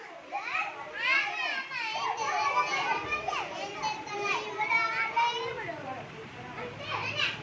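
Young children's voices chattering and calling out, high-pitched and sometimes several at once.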